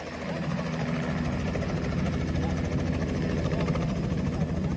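Small two-bladed helicopter hovering low and coming down to set down, its rotor blades chopping in a rapid, steady beat over the engine.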